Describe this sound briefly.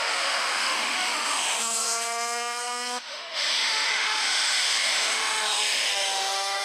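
Rally cars driven flat out through a hairpin bend one after another, their engines revving up and down with gear changes, with tyres squealing as they slide.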